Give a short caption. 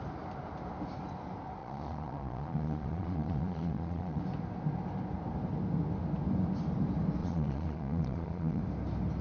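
Running noise of an InterCity 125 (Class 43 HST) train heard from inside its Mark 3 passenger coach at speed: a steady deep rumble of wheels on the track with faint scattered clicks.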